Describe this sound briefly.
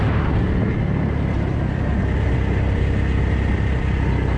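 A go-kart engine running continuously under a driver on track, its note rising and falling with the throttle through the laps, heard from the driver's helmet.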